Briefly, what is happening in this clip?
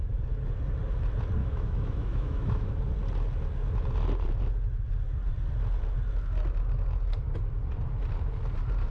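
An emergency vehicle's siren wailing.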